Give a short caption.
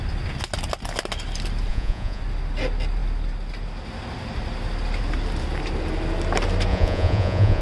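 Car tyre rolling slowly over plastic objects on wet asphalt.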